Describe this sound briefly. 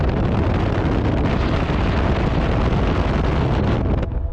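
Jeep in four-wheel drive driving through deep snow, heard from inside the cabin: a steady low engine and road rumble.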